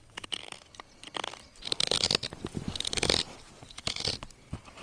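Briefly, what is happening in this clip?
Knife carving a small birch wood container: a run of short, irregular scraping and crunching cuts of the blade into the wood.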